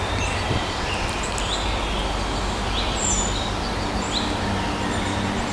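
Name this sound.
bird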